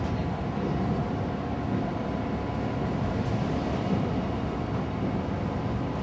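Steady running noise inside a JNR 169 series electric train car at speed: an even low rumble of the wheels on the rails, with a faint hum.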